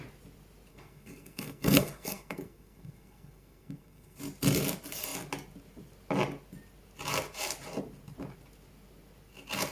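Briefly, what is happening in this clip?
Small kitchen knife cutting and peeling fresh ginger root on a plastic cutting board.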